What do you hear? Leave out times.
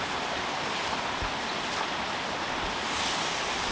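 Steady rush of flowing water from a spring and its stream, with a few light knife taps on a wooden cutting board as an onion is chopped.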